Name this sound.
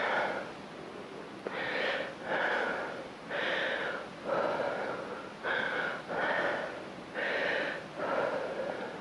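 breathing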